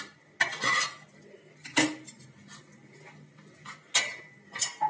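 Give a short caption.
Fingers scraping and tapping on a stainless steel plate while strips of khandvi are rolled off it.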